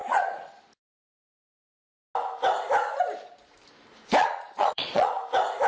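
A dog barking in a run of short calls. The barking cuts out about half a second in, leaves a second and a half of dead silence, then goes on in several more barks.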